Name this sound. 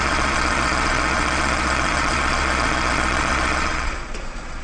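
tractor engine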